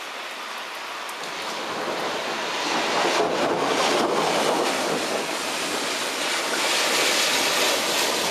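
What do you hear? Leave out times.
Steady rain falling during a thunderstorm.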